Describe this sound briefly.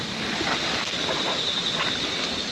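Steady, high-pitched insect chorus.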